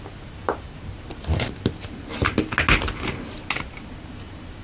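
Small, irregular clicks and taps of watchmaker's hand tools against a chronograph watch movement and its metal movement holder, with a quick cluster of sharper clicks about two to three seconds in.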